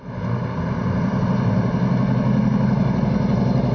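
City street traffic: vehicle engines running with a steady low hum, fading in over the first second and then holding level.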